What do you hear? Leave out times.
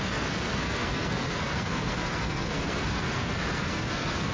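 Water spilling over a dam: a steady, even rushing.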